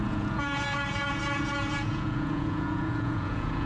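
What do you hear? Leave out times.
Diesel engines of a tugboat passing close by: a steady low drone over a deep rumble.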